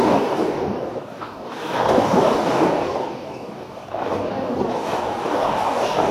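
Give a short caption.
Sea surf breaking on a sandy shore.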